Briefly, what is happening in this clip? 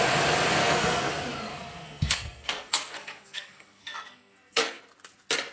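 Wood lathe running while brass pen tubes spinning on it are scratched with an abrasive to roughen them for a stronger glue bond.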